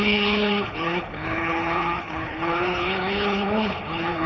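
A 1/5-scale gas RC truck's small two-stroke engine revving in repeated bursts, its pitch rising and falling as the throttle is worked on and off.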